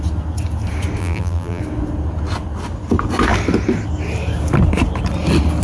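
Light plastic clicks and knocks from handling a lawn mower's pull-start cord and handle, scattered through the second half with one sharper knock near the end, over a low steady rumble.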